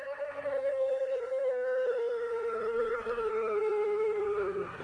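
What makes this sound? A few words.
siren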